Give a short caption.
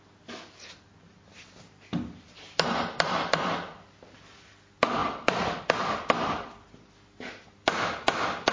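A mallet knocking the glued joints of a wooden window frame home, in about six bursts of quick, sharp blows on the wood with short pauses between.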